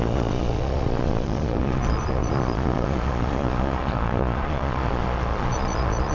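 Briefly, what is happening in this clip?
Steady city road traffic and wind rushing over the microphone, heard from a moving bicycle.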